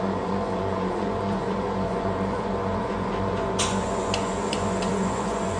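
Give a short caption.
Steady electrical hum of a rolled ice cream cold plate's refrigeration unit, holding several constant tones. Over it come a few light clicks and taps as avocado is scraped from its skin with a knife and dropped onto the steel plate.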